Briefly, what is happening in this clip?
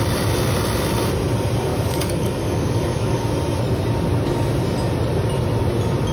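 Automatic bottom-hem station on a Pegasus industrial overlock machine running, a steady mechanical whir of high-speed sewing with no pauses.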